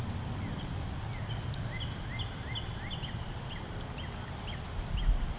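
A songbird chirping a run of short, quick rising notes, about two or three a second, over a steady low rumble; a low bump near the end.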